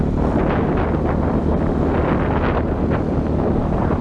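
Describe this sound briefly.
Outboard motor running steadily, driving a small inflatable boat across open water, with wind noise on the microphone and water splashing against the hull.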